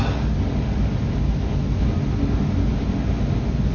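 Steady low rumble of room noise with no distinct sounds over it.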